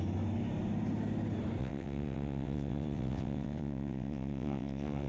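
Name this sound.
bus engine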